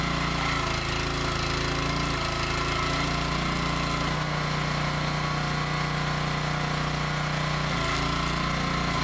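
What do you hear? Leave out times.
Small gas engine of a 27-ton hydraulic log splitter running steadily, its note shifting a few times as the splitter works.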